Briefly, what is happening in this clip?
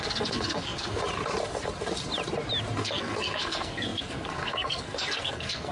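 Ducklings pecking feed from a stainless steel bowl: a dense, uneven patter of bills tapping on the metal. Short high peeps are scattered through it, with a few longer, lower bird calls.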